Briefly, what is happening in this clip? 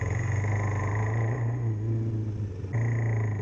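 Motorcycle engine running as it is ridden along a dirt trail, its pitch rising and falling again and again with the throttle, over a steady rush of noise.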